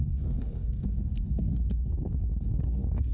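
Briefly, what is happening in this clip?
Mountain bike rolling over a rough dirt and leaf-covered forest trail: a loud, constant low rumble with rapid, irregular clicks and knocks as the tyres hit bumps and the bike rattles.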